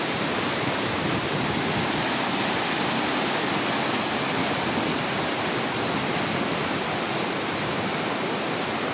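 Steady, loud rushing noise with no pitch or rhythm to it.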